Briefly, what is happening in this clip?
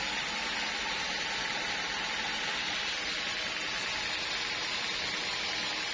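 Band sawmill running with its blade ripping lengthwise through a teak log: a steady, unbroken machine noise.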